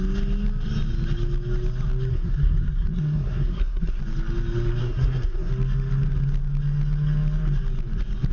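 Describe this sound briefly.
Car engine heard from inside the cabin, its pitch rising several times as the car accelerates, over a steady low road rumble.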